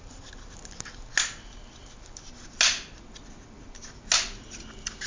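Spring-loaded plastic rod retainers on a Plusinno wall rod rack snapping shut, four sharp clicks about a second and a half apart, the last two closer together.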